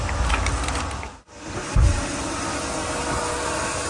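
A single dull thump about two seconds in, the loudest thing here, over a steady faint hiss.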